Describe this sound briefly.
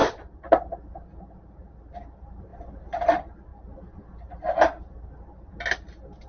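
Plastic and glass parts of an inkjet printer-scanner's scanner bed being handled and pried loose.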